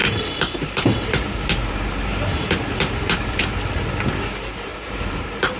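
Hand hammer striking a steel chasing punch held against an iron block: about a dozen sharp metallic taps at roughly three a second, a pause of about two seconds, then two more taps near the end.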